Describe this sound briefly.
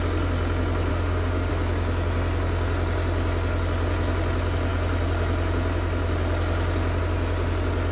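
Volvo BM T650 tractor's diesel engine idling steadily.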